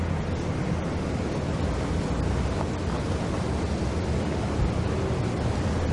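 Steady rushing outdoor background noise with a low rumble beneath it.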